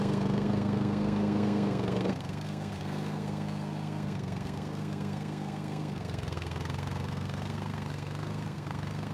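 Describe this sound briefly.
Small engine of a remote-control tracked lawn mower running steadily while the mower drives about carrying a rider.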